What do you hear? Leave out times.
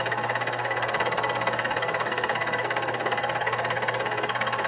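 Steady mechanical whirr and hum of a home-movie film projector running, without a break or change in pitch.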